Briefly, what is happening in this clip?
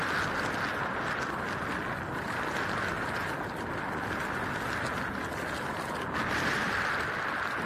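Storm wind and rain buffeting the microphone of a vehicle-mounted camera moving along a highway: a loud, steady rush of noise.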